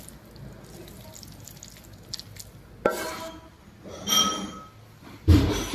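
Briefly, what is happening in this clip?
Kitchen clatter: scattered clicks and clinks of utensils and dishes.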